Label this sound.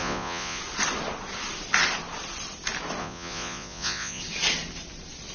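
sand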